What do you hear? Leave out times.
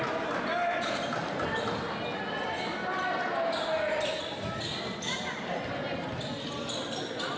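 Spectators' chatter echoing around a gymnasium, with scattered short knocks of a volleyball bouncing on the hardwood court between rallies.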